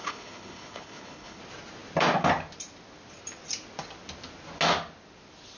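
Craft tools and materials being handled on a tabletop: two sharp clatters, about two seconds in and near the end, with a few light clicks between.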